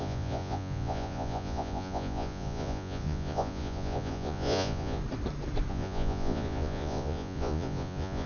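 Guinea pigs chewing hay: a faint run of rapid small crunching clicks, with a brief rustle about four and a half seconds in.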